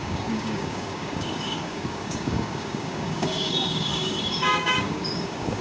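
Steady background traffic noise, with a vehicle horn tooting briefly about three and a half to five seconds in.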